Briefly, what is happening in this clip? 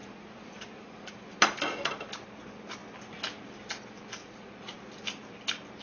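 Metal cutlery clinking and tapping against a plate and pot while eating, in many short, irregular clicks.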